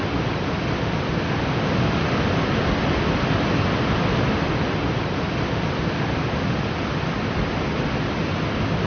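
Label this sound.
waterfall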